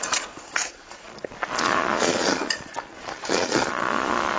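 Noodles and broth being slurped from a bowl, close to the microphone, in two long slurps from a little under two seconds in. Before that, a few sharp clicks of chopsticks against the ceramic bowl.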